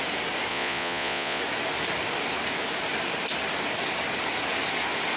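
Steady rain falling, an even hiss, with a couple of faint clicks.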